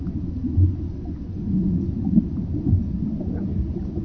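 Underwater ambience track: a steady low rumble with faint warbling tones running through it.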